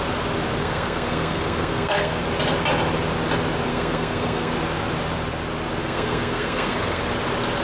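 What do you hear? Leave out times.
Potato wedges simmering and sizzling in a tomato-onion masala in a steel karahi.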